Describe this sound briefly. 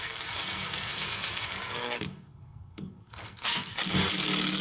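Cordless drill/driver driving screws into a wooden post to fasten a bracket. First comes a quieter run that winds down in pitch.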